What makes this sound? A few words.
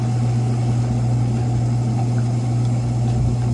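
appliance hum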